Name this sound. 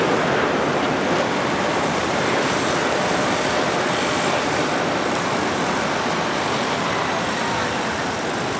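jet engine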